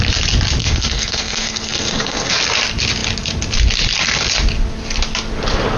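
Foil wrapper of a Prizm basketball trading-card pack crinkling and tearing as it is opened and the cards are pulled out. The crinkling is faint and comes in irregular bursts, loudest about two and a half and four seconds in.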